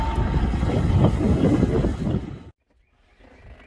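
New Holland T7 tractor's diesel engine running steadily as the tractor drives by pulling a field cultivator. The sound cuts off abruptly about two and a half seconds in, leaving near silence.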